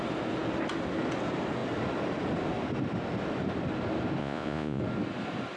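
Steady outdoor rushing noise with uneven gusts of wind buffeting the microphone. A sharp click comes about a second in, with a fainter one just after.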